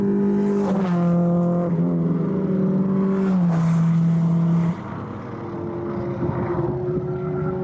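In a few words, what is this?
race car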